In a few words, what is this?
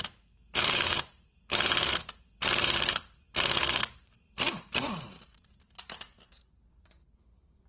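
impact wrench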